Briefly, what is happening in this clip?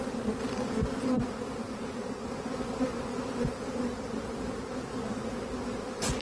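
Honeybee swarm buzzing as a steady hum while it is moved into a nucleus hive box, with a few short sharp knocks.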